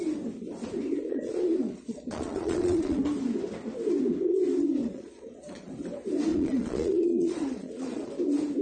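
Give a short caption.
Several Andijan pigeons cooing over one another in a loft.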